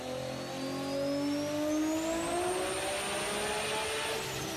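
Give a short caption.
Toyota Supra MK4's 2JZ inline-six at full throttle in a dyno pull.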